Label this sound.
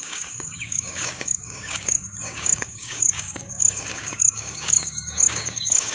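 insects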